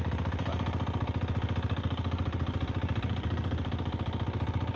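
A fishing boat's engine running steadily with a fast, even pulsing beat.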